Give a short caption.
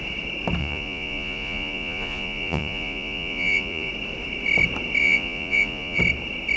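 Crickets chirping: a steady high trill.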